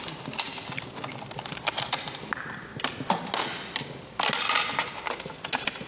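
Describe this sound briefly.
A key working in the lock of a box and the box being opened by hand.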